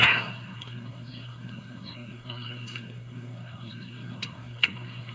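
A bite into a homemade shawarma in lavash, a short noisy burst at the start, then chewing with scattered soft mouth clicks over a steady low hum.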